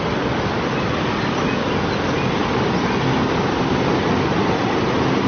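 River rapids rushing steadily over rocks, a loud even wash of white water.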